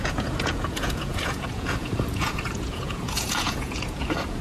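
A person chewing and biting food close to the microphone, with small wet mouth clicks throughout. A sharper bite comes about three and a half seconds in as food is put to the mouth by hand.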